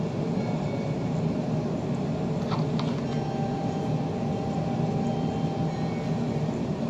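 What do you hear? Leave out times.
A steady low hum, like a fan or air conditioner.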